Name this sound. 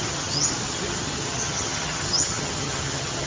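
weaverbird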